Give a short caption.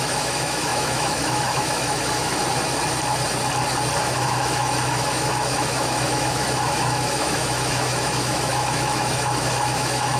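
Milling machine running steadily as a 10 mm end mill side-cuts a keyway in a metal mounting foot.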